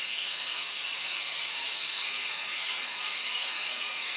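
Heavy rain falling steadily: an even hiss that does not change.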